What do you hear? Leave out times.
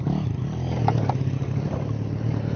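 Motorcycle engine running at low, steady revs while riding down a rough, rocky dirt track.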